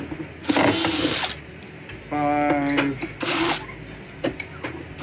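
Cordless drill-driver with a T20 Torx bit running in several short bursts of about a second each, some with a pitched motor whine, as it backs out the screws holding a vacuum cleaner's base plate.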